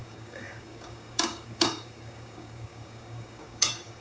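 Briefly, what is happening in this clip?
Several short clinks and knocks of a utensil against a frying pan and dishes, over a low steady hum.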